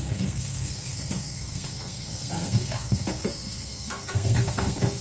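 Kitchen tap running in a steady hiss onto a perforated metal colander being rinsed in a stainless steel sink, with a few light knocks as the colander is handled.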